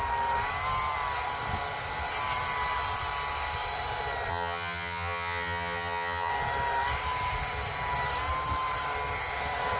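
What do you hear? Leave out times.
A motor running with a steady high whine whose pitch wavers slightly.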